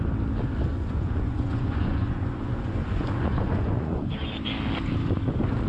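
Small boat's outboard motor running under way, with wind buffeting the microphone.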